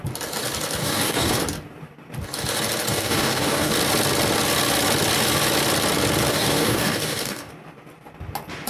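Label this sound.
sewing machine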